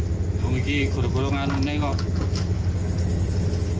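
A steady low engine-like hum runs throughout, with a man's voice talking briefly about a second in.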